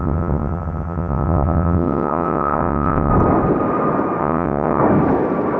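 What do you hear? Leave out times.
Boeing 737 MAX 8 twin turbofan jet engines at takeoff power during climb-out: a steady jet roar with a whine that slowly falls in pitch.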